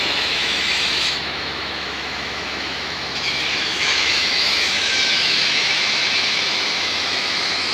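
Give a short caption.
A steady rumble and hiss of outdoor background noise.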